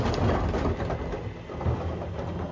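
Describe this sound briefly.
Curbtender rear-loader garbage truck working a recycling pickup.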